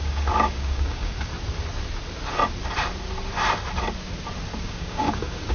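Long natural fingernails tapping and scratching on a black leather hand cushion: a handful of short, faint scratchy strokes spaced irregularly, over a low steady hum.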